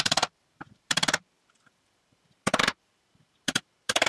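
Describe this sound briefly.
Hammer blows on spruce boards, tapping a glued dowel-jointed crosspiece down onto its dowels.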